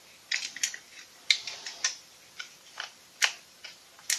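3D-printed plastic parts of a prop pistol clicking and clacking as they are handled and worked by hand: a dozen or so sharp, irregular clicks, some in quick pairs and triplets.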